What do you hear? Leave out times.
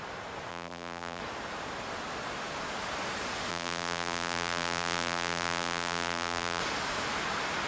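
Wind gusting through pines and leafy trees.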